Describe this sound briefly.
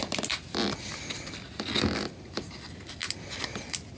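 Small cardboard paper-craft pieces handled and folded by hand: scattered light clicks and scratchy rustles, with a few sharper snaps.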